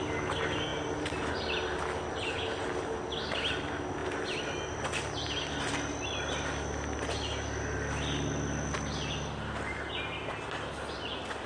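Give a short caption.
Woodland ambience.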